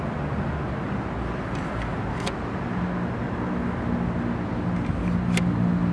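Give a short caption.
A motor vehicle's engine hums close by over steady traffic noise.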